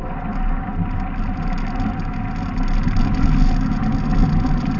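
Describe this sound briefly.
Wind buffeting the microphone of a camera on a mountain bike descending fast, mixed with the rumble of wide knobby tyres rolling over packed snow.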